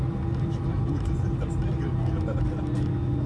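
Inside an airliner cabin while taxiing after landing: a steady low rumble and hum from the engines at idle and the rolling aircraft, with indistinct passenger chatter underneath.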